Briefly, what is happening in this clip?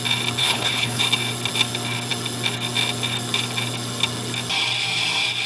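Tormek T8 wet grinder running while its diamond truing tool is fed across the spinning water stone to flatten the unevenly worn stone: a steady motor hum under a scraping rasp.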